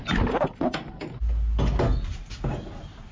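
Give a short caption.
Plastic push-in trim clips popping out of a Toyota HiAce's roof lining as the lining is pulled down.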